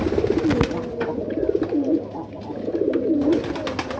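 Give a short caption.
A loft of fancy pigeons, fantails among them, cooing continuously in many overlapping low calls, with frequent short clicks and wing flaps.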